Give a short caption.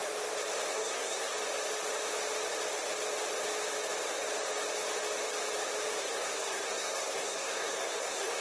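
Steady white noise of the kind played to calm a crying baby.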